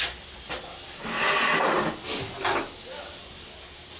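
Objects being handled and moved about on a workbench: a few short knocks and scrapes, the longest and loudest about two seconds in.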